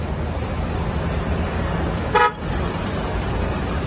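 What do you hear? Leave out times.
Heavy semi-trailer trucks' diesel engines running and driving past.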